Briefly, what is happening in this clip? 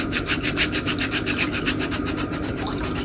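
Metal foot file rasping dry, callused skin on the sole and heel, in quick, steady back-and-forth strokes.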